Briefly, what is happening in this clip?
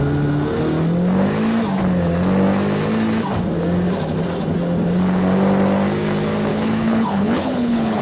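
Engine of a Nissan S15 Silvia race car at full effort, heard from inside the cabin. Its pitch climbs and drops again and again as the driver accelerates out of corners, lifts and changes gear.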